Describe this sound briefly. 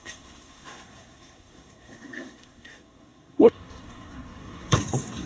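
A dog barking in a few short, separate outbursts with pauses between.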